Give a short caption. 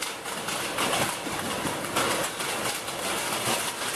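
Empty metal cans clattering and clinking against each other as they feed along a conveyor on an automatic filling line, over running machinery.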